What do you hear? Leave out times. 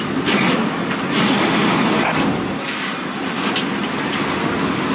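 Fireground noise: fire engines running under a steady hiss of hose streams, with indistinct voices at times. It comes in three stretches cut off by two short silent gaps.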